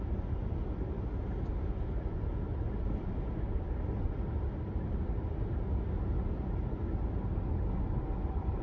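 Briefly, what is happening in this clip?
Steady road and tyre noise inside a car cruising on an expressway, a low rumble that holds level throughout.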